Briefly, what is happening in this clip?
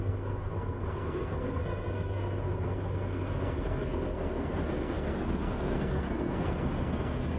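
Heavy truck engine running with a low, steady rumble, punctuated by honks of a truck horn.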